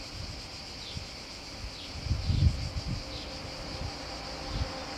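Steady high-pitched drone of summer insects, with irregular low rumbles underneath.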